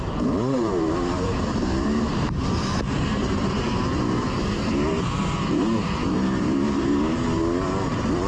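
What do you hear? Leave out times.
1986 Honda CR500's two-stroke single-cylinder engine being ridden hard, its pitch rising and falling over and over as it revs up and drops back.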